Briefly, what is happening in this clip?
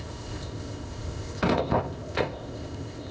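Sharp knocks and clatter of the castellated propeller nut and hand tools being handled on an outboard's propeller shaft.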